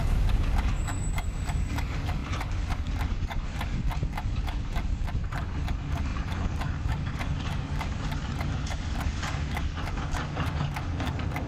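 Tracked excavator on a demolition site: its diesel engine running with a steady low rumble under rapid, fairly even clanking, about four knocks a second, with a sharp bang at the very start.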